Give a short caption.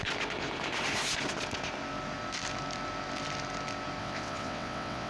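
Clear plastic wrapping crinkling and crackling as it is handled.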